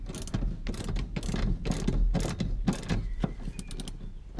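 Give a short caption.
Socket ratchet wrench clicking in quick runs as the roll cage's mounting bolts are tightened.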